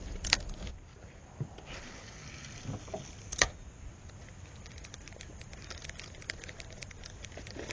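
Spinning reel being cranked in: a fast run of faint, light ticks from about five seconds in, after two sharp clicks earlier on.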